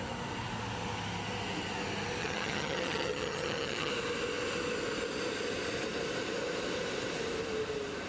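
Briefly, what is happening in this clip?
X'trapolis 100 electric multiple unit's traction motors whining as it moves along the platform, the pitch falling.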